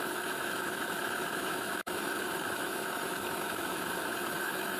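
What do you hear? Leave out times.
Milling machine spindle running steadily while a 1 mm carbide dental burr cuts a small V-groove into a metal mould plate: an even whirr with several held tones.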